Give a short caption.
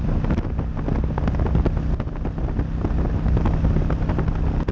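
Motorcycle engine running steadily at highway speed, with heavy wind noise buffeting the microphone and crackling throughout.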